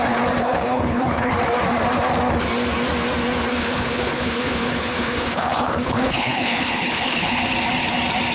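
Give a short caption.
Rallycross Ford Fiesta's turbocharged engine held at high revs while drifting, with tyres squealing and skidding.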